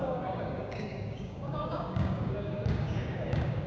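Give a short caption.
Volleyball rallies: a dozen or so sharp slaps of the ball being hit by hands and arms and landing on the court, irregularly spaced and echoing in a large indoor hall. Players' voices call out between the hits.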